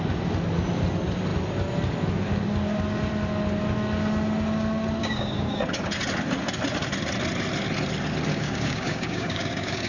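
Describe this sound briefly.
Motor vehicle engines running steadily.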